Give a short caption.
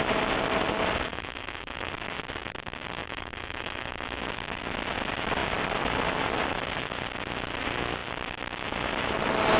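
Loud, steady hiss and crackle on the audio of an FPV model plane's onboard camera in flight.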